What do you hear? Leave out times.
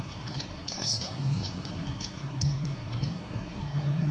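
Light, scattered plastic clicks and ticks from a plastic camera tripod's head and adjustment knob being loosened and adjusted by hand, over a steady low hum.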